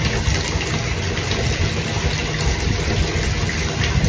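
Shower water running in a steady rush.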